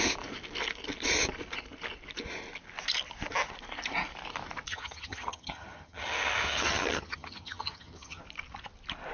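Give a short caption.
Eating sounds: chewing grilled skewered meat.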